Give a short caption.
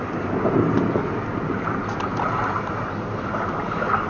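Recorded natural water sounds played through the speakers of stainless steel sound-installation columns.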